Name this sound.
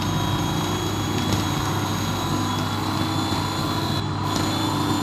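food processor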